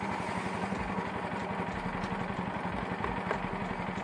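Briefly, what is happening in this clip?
Engine-driven KD 500 WG mini rice mill running steadily with a regular low pulse.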